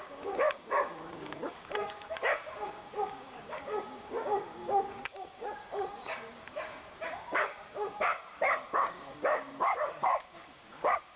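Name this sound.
dog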